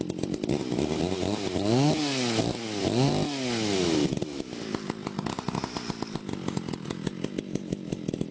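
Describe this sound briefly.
A freshly repaired Ridgid 850-21AV two-stroke chainsaw idling.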